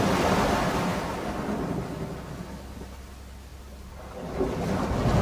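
Sea waves rushing and washing in two surges, swelling at the start, easing off, then swelling again near the end.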